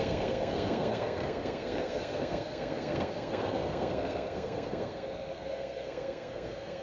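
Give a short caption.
Wind and road noise from a bicycle-mounted camera riding in city traffic.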